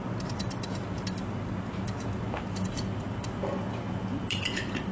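Steady low hum with faint, rapid irregular clicking over it, and a few brief squeaky sounds near the end.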